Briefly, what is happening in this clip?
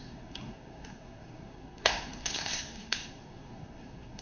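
Steamed king crab shell cracked and snapped apart by hand.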